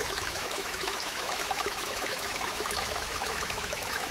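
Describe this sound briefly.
Small forest brook running over stones, a steady trickling rush of water.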